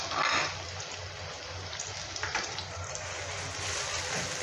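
Chopped onions sizzling in hot oil, freshly added and frying toward brown, stirred with a wooden spoon. A louder burst of sizzling comes about half a second in, with a few short scrapes of the spoon later.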